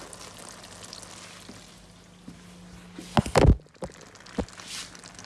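Carrot-and-onion marinade sizzling faintly in a frying pan under floured fish steaks, then two sharp knocks about three and a half seconds in, followed by a few lighter clicks.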